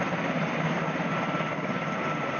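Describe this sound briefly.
US Coast Guard MH-60 Jayhawk helicopter running on the ground with its twin turbine engines. The sound is a steady, loud rush of engine and rotor noise with a constant high whine through it.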